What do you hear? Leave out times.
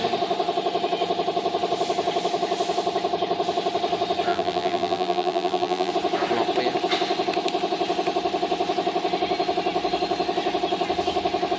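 A small engine or motor running steadily at one speed, a constant hum with a fast, even pulse, and a few light knocks over it.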